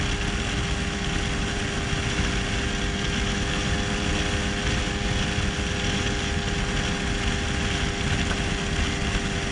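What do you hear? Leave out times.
1966 Lambretta SX scooter with a 225 Mugello two-stroke single-cylinder engine running at a steady cruising speed.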